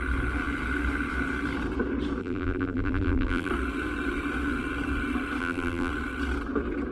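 Small vehicle's engine running steadily at low speed, heard from on board, with a low rumble of wind on the microphone.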